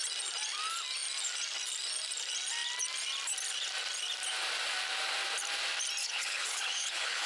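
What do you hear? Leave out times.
A car on the move: a steady, loud hiss of road and wind noise, with faint thin tones that glide slowly upward several times.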